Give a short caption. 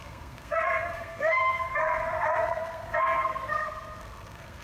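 Hunting dog baying while running a deer.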